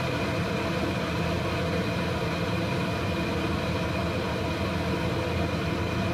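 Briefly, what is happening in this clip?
Kettle heating up toward the boil: a loud, steady rushing noise with a faint whine in it.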